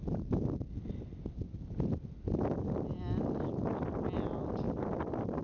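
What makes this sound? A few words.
wind noise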